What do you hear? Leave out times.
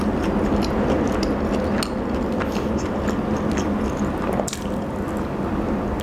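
Close-miked chewing of roast chicken and romaine lettuce salad: mouth and bite sounds with many short crackles and clicks throughout.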